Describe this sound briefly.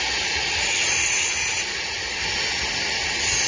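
Angle grinder with a diamond disc grinding a concrete surface: a steady, hissing grind that swells briefly a few times.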